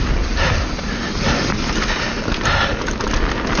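Mountain bike rolling fast down a rocky dirt trail: tyre noise on dirt and stones and the bike rattling over the ground, with occasional sharp clacks and a steady rumble of wind on the camera microphone.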